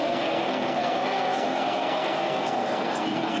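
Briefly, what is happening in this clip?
A pack of dirt-track sportsman race cars racing around a dirt oval, several engines at full throttle together. The engine note drones steadily, its pitch shifting as the cars pass and lap.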